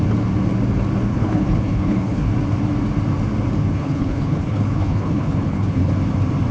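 Ferrari 458 Italia's V8 engine running at low revs as the car rolls slowly, heard from inside the cabin as a steady low drone.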